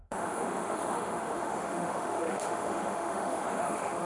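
Steady hiss of outdoor background noise on police camera audio at a roadside sobriety-test stop, with a faint click about two and a half seconds in.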